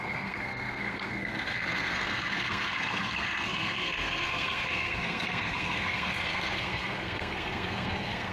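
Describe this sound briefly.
OO gauge model freight train running past, the wagons' wheels rumbling and clicking over the track.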